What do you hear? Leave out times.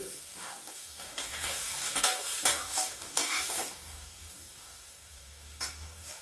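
A metal slotted spoon scrapes and knocks against an aluminium pressure-cooker pot while stirring onions and tomatoes frying in oil and masala, over a steady sizzle.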